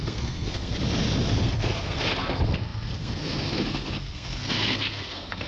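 Wind buffeting the microphone while snowboarding, with a low rumble under it, and the board's edge scraping and hissing over packed snow in a few surges.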